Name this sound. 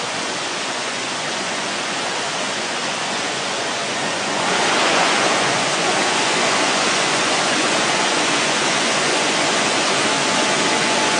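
car wash dryer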